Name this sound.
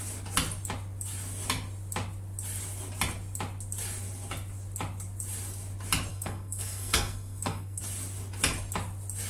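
metal clinking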